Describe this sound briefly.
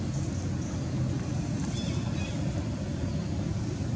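A steady low engine drone.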